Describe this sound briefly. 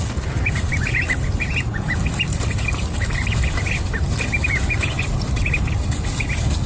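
A flock of young Pekin, golden and Blue Swedish ducklings peeping.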